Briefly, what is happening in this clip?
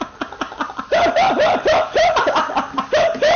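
A man laughing hard.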